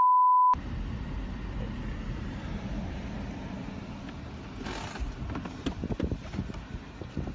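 A steady censor bleep about half a second long just after the start, then the low rumble of a car driving slowly, heard from inside the car, with a few clicks and knocks.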